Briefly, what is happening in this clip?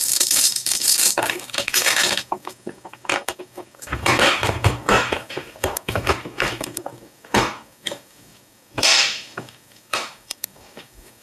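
A Monster gaming laptop's plastic and metal case being handled and opened: a series of knocks and clicks.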